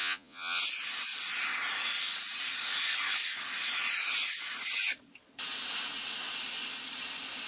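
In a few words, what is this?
airbrush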